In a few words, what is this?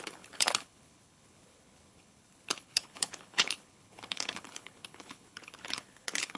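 makeup containers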